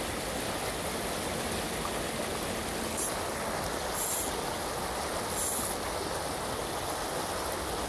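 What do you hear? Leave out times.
Fast, shallow creek water rushing over rocks in a steady wash.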